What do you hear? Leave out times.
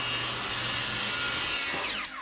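Electric power tool working wood.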